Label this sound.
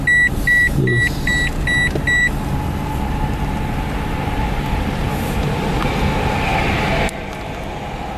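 car chime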